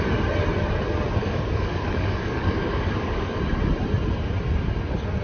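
NS intercity train coaches rolling past along the platform: a steady, loud rumble of wheels on rail.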